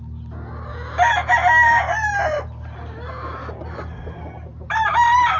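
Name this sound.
rooster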